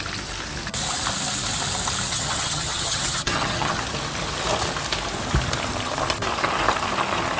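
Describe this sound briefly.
Flour-coated chicken pieces deep-frying in canola oil in a frying pan: a steady bubbling sizzle that shifts abruptly in tone several times.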